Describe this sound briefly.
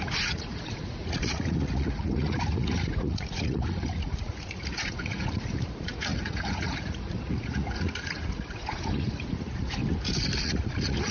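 A small 8-inch hand rake scraping wet leaves and muck off a storm drain, in a string of short, irregular scrapes, with water trickling into the drain.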